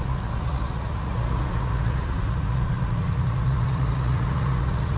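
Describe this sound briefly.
Western Star semi truck's diesel engine pulling hard with a trailer on behind, heard from inside the cab as a steady low drone.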